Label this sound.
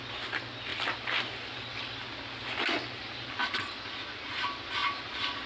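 pipe fittings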